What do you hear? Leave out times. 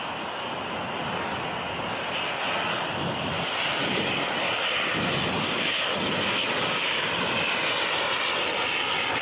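Twin turboprop engines of a de Havilland Dash 8-300 on final approach, loud and sweeping in tone as the aircraft passes close.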